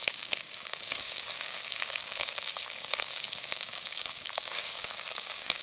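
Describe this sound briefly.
Chopped onions, carrots and green chillies frying in hot oil in a kadai.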